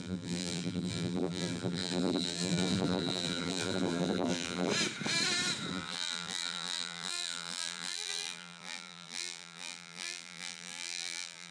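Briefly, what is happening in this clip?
Twin nitro engines of an HPI Savage TwinZilla RC truck running hard, revving up and down as the truck drives around.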